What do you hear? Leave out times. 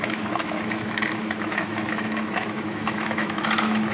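Laser-cut wooden Tinkineer marble machine running: steel ball bearings clicking and clattering along the wooden tracks and lifts, over a steady hum from the electric drive motor.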